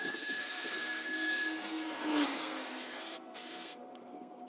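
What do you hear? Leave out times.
Hedge trimmer cutting through an ivy-covered hedge, its motor running with a steady whine in spells that cut off and restart many times.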